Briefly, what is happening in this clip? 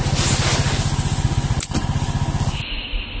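A motor engine running steadily with a low, even throb and a few clicks, which drops away after a cut.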